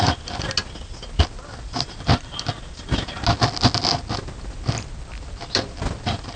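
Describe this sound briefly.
Small irregular clicks, taps and scratches of hands threading CPU-cooler standoffs through a motherboard into a plastic backing plate.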